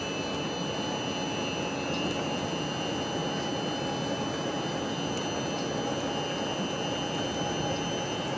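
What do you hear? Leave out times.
Steady running noise of a small vehicle, with faint, steady high whines over it.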